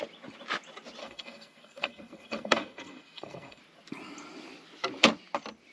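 An RV electrical hookup pedestal being handled: scattered clicks and knocks from its hinged cover, the sharpest about five seconds in.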